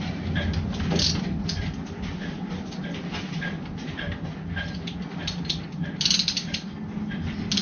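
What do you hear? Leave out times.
Hand tools working on a Yanmar 3GM30's raw-water pump: a ratchet wrench clicking in short runs, with small metallic clicks and clinks.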